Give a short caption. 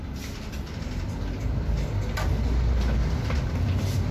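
Interior of a city bus pulling away.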